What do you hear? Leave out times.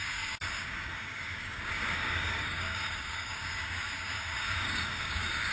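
Strong wind rushing over the microphone, a low buffeting rumble under a steady hiss that swells and eases over and over.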